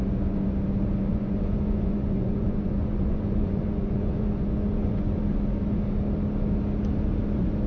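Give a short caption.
2.0-litre turbocharged four-cylinder car engine under full throttle at high speed.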